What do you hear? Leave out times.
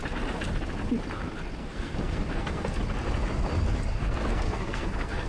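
YT Capra mountain bike rolling fast down a dusty dirt trail: wind rushing over the action camera's microphone with a low rumble, tyres crunching and the bike rattling with many small ticks and knocks.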